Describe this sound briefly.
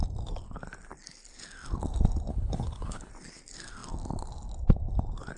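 Hands rubbing and massaging the ear of a binaural microphone right against the mic, a close, crunchy rustling.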